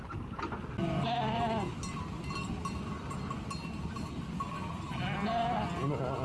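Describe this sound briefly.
A flock of Heidschnucken moorland sheep and goats.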